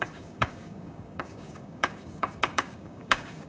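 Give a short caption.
Chalk writing on a blackboard: about a dozen sharp, irregular taps and short scrapes as letters are written.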